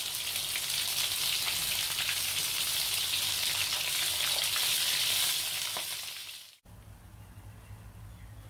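Rice-flour-coated barramundi steaks sizzling and crackling in hot oil. The sizzle fades and cuts off about six and a half seconds in, leaving a low steady hum.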